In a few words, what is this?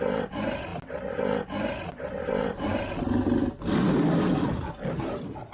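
tiger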